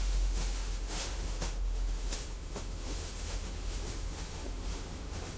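A steady low rumble, with a few brief crinkles as a folded length of fabric is pulled out of a clear plastic bag and handled.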